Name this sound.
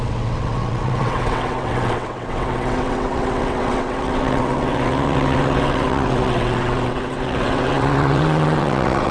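truck engine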